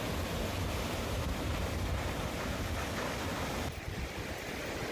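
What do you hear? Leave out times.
Shōmyō Falls, a very tall waterfall, pouring down: a steady, loud rush of falling water and spray.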